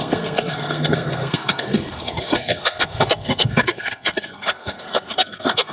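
Quick, irregular clicks, knocks and scrapes of a garden rake working cut weeds and branches, with debris tipped into a galvanised metal bin.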